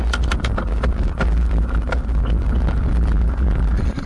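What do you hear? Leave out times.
Mountain bike ridden fast down a dirt and rock singletrack, heard from a bike- or helmet-mounted camera: heavy wind rumble on the microphone, tyres crunching over dirt and loose rock, and frequent sharp rattles and knocks as the bike and camera mount jolt over bumps.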